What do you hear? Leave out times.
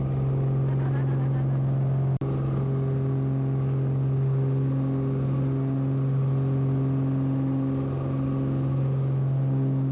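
Small piston airplane engine running steadily at an even pitch, heard loud inside the cabin.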